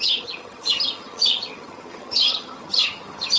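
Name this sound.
bird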